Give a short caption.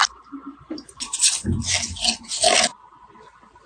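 Food-prep sounds in short takes: crisp cabbage leaves crunching.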